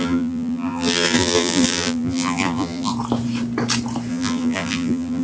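Mouth sounds of someone eating bibim-myeon noodles: chewing with many small wet clicks. About a second in comes a louder rushing noise lasting about a second, which cuts off. A faint steady low hum sits underneath.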